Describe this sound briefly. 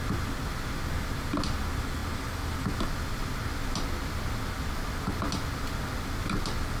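Computer keyboard keys pressed one at a time, about a dozen separate clicks spaced unevenly, over a steady low background hum.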